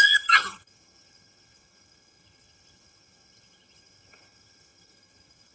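A puppy yelping near the start: a sharp, high-pitched yelp followed at once by a shorter one that falls in pitch. A faint steady insect trill runs underneath.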